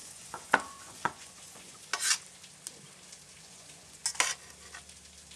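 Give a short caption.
Linguine being tossed with metal tongs in a stainless steel sauté pan over a gentle sizzle, with several sharp clinks of the tongs against the pan.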